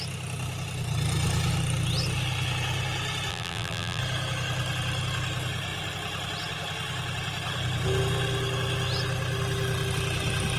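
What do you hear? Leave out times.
John Deere tractor's diesel engine working as it pushes and levels loose sand with a rear blade.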